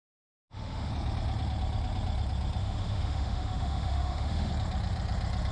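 A Volkswagen Beetle's air-cooled flat-four engine running steadily, starting about half a second in.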